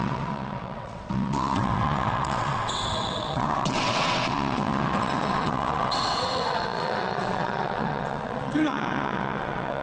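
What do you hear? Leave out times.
Racquetball hits and bounces echoing in an enclosed court: a rubber ball repeatedly strikes racquets, walls and the hardwood floor at irregular intervals.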